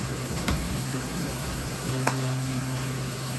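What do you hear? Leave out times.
Tap water running into a stainless steel bowl while cabbage leaves are rinsed and rubbed by hand, with a few light knocks of the bowl.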